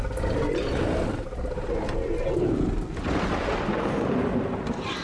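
Film soundtrack of heavy rain with thunder rumbling and a sharp crack about three seconds in, under low growls from the Indoraptor.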